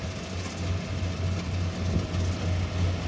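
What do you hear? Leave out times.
Rice combine harvester's diesel engine running steadily under load, with the clatter and rush of its cutting and threshing machinery.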